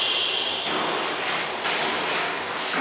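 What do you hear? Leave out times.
Squash rally.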